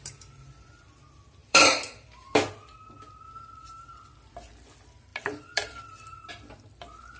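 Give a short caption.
Wooden spatula stirring boiled chana dal into a tomato-onion masala in a metal pot, giving irregular scrapes and knocks against the pot.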